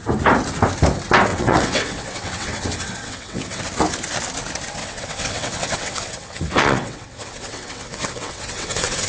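Doves cooing, with scattered short knocks and rustles from the birds and their handling. A single sharp thump about six and a half seconds in is the loudest sound.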